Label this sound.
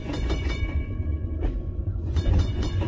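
train horn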